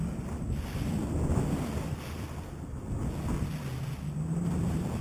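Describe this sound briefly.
Heavy wind noise buffeting the microphone over the wash of the sea around a small open boat, with a steady low hum underneath.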